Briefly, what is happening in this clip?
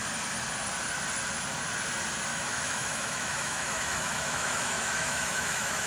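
Twin-turbine Airbus (Eurocopter) H135 helicopter starting up, its rotor spinning up. A steady turbine whine rises slowly in pitch and loudness.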